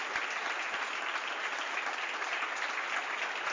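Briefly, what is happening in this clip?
A large group of people applauding together.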